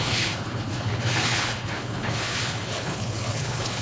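Water from a kitchen tap splashing into a sink in short gushes, about one a second, over a steady low hum.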